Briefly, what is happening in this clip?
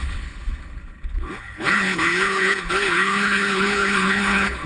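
1993 Honda CR125's two-stroke single-cylinder engine under race load, revving hard in repeated bursts and backing off between them, its pitch climbing through each gear.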